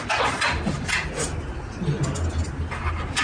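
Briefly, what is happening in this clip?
Small metallic clicks and light taps of a hex key and screws against a bike trainer's housing as the screws are fitted and driven in. They come in irregular clusters.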